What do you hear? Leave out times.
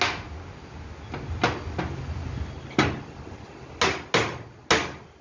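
Hammer blows on steel: a truck universal joint's bearing cups being driven into the driveshaft yoke, struck directly and through a drift.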